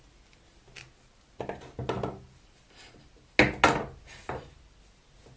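Pliers working a corroded metal hose fitting loose on an old bike pump: a few short grinding scrapes, then two sharp knocks close together about halfway in and a lighter one just after.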